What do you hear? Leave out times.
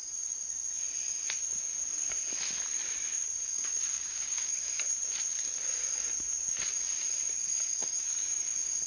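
Loud, steady, high-pitched drone of forest insects, with a fainter insect call pulsing at a regular beat underneath.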